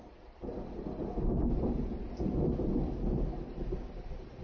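Thunder: a low rolling rumble that sets in under a second in, is loudest about one and a half seconds in, and keeps rumbling in waves after that.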